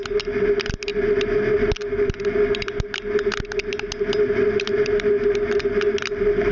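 Metal lathe running with a steady hum as the tool takes a cut on a spinning workpiece, with many irregular sharp clicks and ticks as the chips come off.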